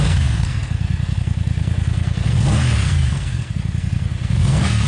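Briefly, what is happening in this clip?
BMW F900R's 895 cc parallel-twin engine running through its stock exhaust.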